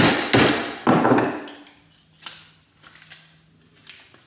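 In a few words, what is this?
hammer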